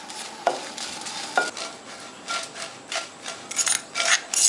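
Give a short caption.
A wooden spatula scraping and knocking in a small pan as dried red chillies are dry-roasted for Mussaman curry paste, with a dense run of clicks and knocks throughout.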